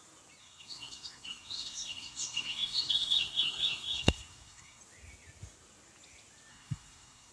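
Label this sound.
bird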